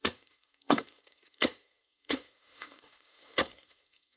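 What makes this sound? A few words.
wood chopping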